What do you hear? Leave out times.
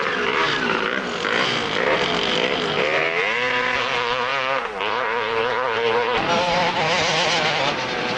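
Enduro dirt bike engines revving hard, the pitch climbing and dropping as the riders accelerate, change gear and back off, with more than one engine heard at times.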